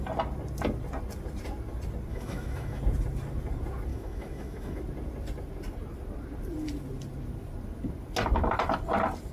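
Low, quiet hum under a few soft clicks and taps as rib racks are laid on a grill grate, with a short cluster of louder taps near the end. A bird cooing faintly in the background.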